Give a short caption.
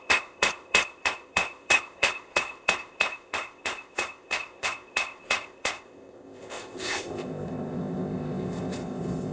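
Hand hammer striking red-hot 80CrV2 knife steel on a 66 lb cast steel anvil, drawing out the blade.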